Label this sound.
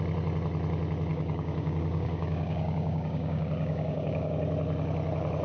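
car engine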